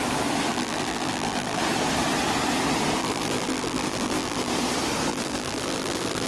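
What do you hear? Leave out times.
Mountain creek water running and splashing over rocks in small cascades: a steady rush.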